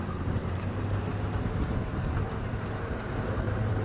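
Engine of an open safari game-drive vehicle running as it drives fast along a dirt track: a steady low drone, a little louder in the second half.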